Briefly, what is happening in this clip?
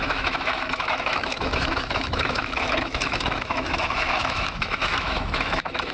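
Mountain bike descending a dry, rocky dirt trail: knobby tyres crunching over loose gravel and stones, with many small rattles and clicks from the bike over the bumps, over a steady low rumble of wind on the microphone.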